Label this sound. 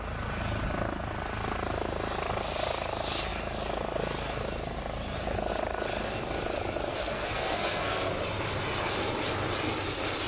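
helicopter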